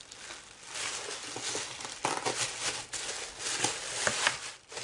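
Thin plastic carrier bag crinkling and rustling in irregular bursts as hands untie it and pull it open.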